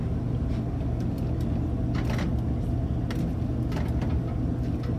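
Boiled potato chunks being scraped out of a plastic colander into a steel pot, with a few short knocks and scrapes of the utensil against the colander and pot, over a steady low hum.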